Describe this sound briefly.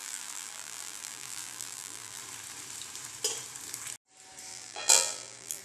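Semolina batter sizzling as it is ladled into a hot, oil-greased frying pan.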